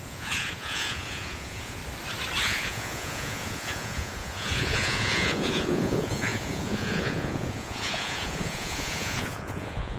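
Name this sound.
parrot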